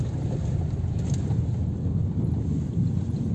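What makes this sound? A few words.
car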